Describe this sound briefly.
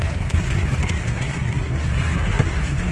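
Heavy rain, a downpour, drumming steadily on a moving car's roof and windshield, heard from inside the cabin over the low rumble of the car on the wet road.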